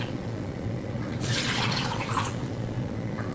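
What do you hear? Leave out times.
Water poured from a pitcher into the cups of a silicone ice cube tray, in three short pours with brief pauses between as each cup is filled in turn.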